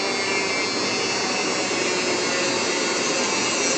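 Handheld mini electric drill running with a steady whine as its small bit drills into an MDF disc.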